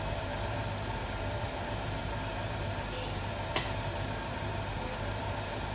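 KitchenAid stand mixer motor running steadily, driving its meat grinder attachment as it pushes sausage mass into a pig casing. A single sharp click about three and a half seconds in.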